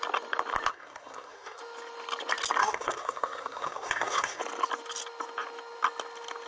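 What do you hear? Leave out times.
Clinks and rubbing of metal parts being handled: a steel shaft slid through a V-belt pulley and a flange bearing.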